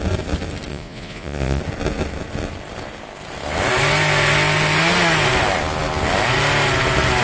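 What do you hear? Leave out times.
Chainsaw cutting into the base of a tree.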